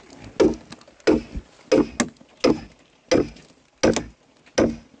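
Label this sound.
wood chopping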